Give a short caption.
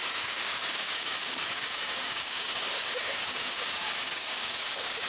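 Steam locomotive giving off a steady, even hiss of escaping steam, with no exhaust beats.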